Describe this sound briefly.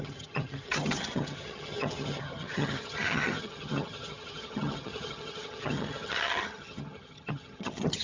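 Car engine being cranked on the starter again and again without catching. The engine won't start.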